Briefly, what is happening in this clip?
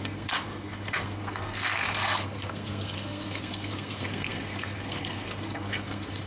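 Tap water running and splashing onto a film negative held under it in a sink.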